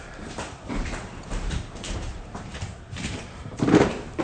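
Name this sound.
footsteps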